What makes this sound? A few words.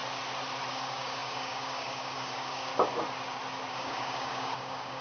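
pan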